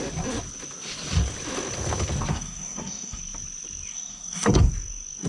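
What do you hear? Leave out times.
Insects droning outdoors with one steady, high, even note.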